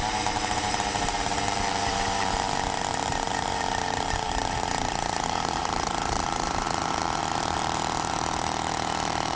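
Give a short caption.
Small single-cylinder engine of a motorized bike running at cruising speed close to the helmet microphone.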